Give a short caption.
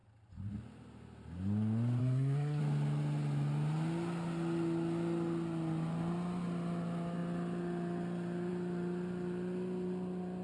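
Toyota Land Cruiser 80 series engine working under load on a steep climb.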